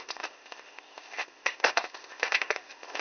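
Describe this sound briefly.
Thin paperboard candy-kit box being torn open along its perforated tab: a series of sharp cardboard crackles and tearing sounds in several separate clusters.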